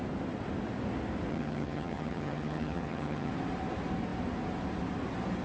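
Steady, loud din of a ship's engine room with its machinery running: engines, pumps and ventilation blend into one even low noise, with a faint steady whine in the second half.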